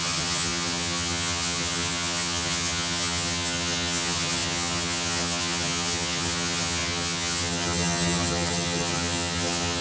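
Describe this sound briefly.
Steady rainfall.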